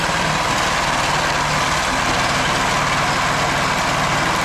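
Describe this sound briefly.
Small single-cylinder engine of a vibratory plate compactor running steadily.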